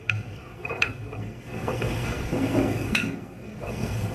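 Metal ladle stirring sliced peppers, onions and mushrooms in a frying pan, with a few sharp clinks of the ladle against the pan, the loudest about three seconds in, over a low steady hum.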